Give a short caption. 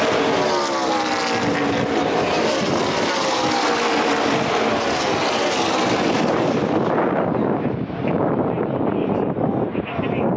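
Pack of NASCAR Xfinity Series stock cars racing past at full speed, their V8 engines a loud continuous drone. The engine pitches fall in repeated waves as cars go by.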